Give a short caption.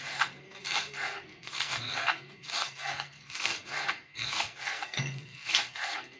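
Kitchen knife chopping spring onions on a plastic chopping board.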